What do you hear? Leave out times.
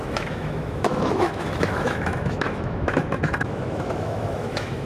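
Skateboard on concrete.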